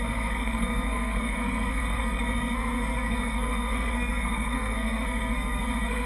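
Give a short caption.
250-class race motorcycles idling steadily in a group, an even engine drone with a heavy, constant low rumble and no revving.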